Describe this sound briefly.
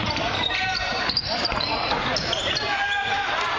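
Sounds of a basketball game in a gym: many voices of players and spectators calling out over one another, with a basketball bouncing and scattered sharp knocks echoing in the hall.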